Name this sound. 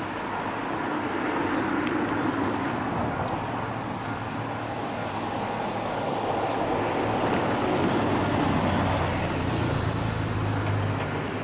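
road traffic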